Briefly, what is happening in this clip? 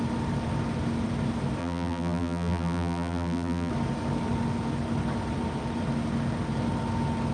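Indesit IDC8T3 8 kg condenser tumble dryer running: a steady motor-and-fan hum, with a faint higher whine that wavers a little in pitch.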